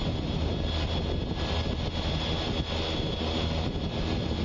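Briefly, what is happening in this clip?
A low steady hum.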